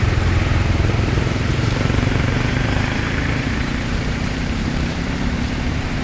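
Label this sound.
engine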